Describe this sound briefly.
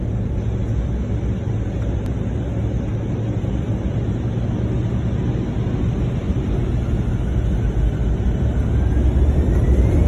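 Embraer E175 cabin noise with the GE CF34-8E turbofans running at low thrust.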